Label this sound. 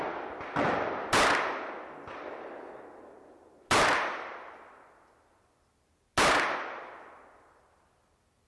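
pistol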